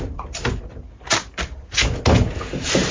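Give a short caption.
A sheet of adhesive-backed sandpaper being laid onto a flat tile and pressed down by hand: scattered crackles and taps as the stiff sheet is handled.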